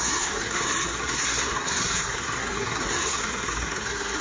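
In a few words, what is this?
printer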